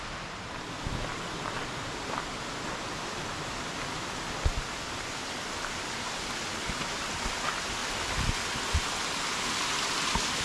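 Steady outdoor rushing noise, getting slightly louder near the end, with a few soft low thumps scattered through it.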